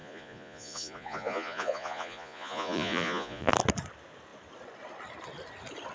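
Small waves washing and lapping at the edge of a sandy beach, with a short, loud rustling burst just before three and a half seconds in.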